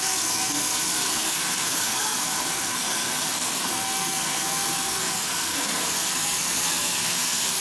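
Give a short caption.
Steady hiss and whine of shop machinery running continuously, with a few steady hums under it.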